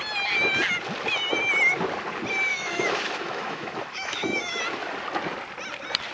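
Water splashing as a person stamps and thrashes in shallow lake water, with a series of short, high-pitched wavering cries over it.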